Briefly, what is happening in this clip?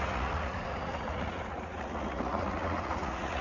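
Delivery truck's engine running as the truck creeps forward with one wheel seized by stuck brakes.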